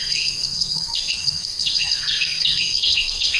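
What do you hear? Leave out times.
Birds chirping and calling in short repeated phrases over a steady, high-pitched insect trill.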